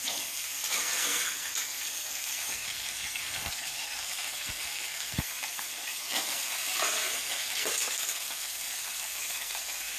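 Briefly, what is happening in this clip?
Boiled crab pieces sizzling as they fry in hot oil in a pan, stirred with a spoon that scrapes against the pan.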